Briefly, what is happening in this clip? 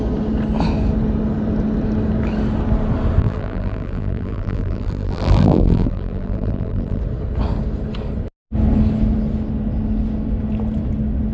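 A steady low motor hum.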